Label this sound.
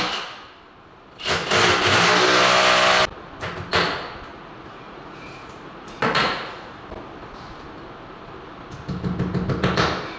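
drill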